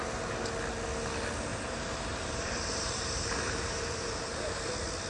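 Steady outdoor city ambience: an even wash of background noise with a faint steady hum, like distant traffic.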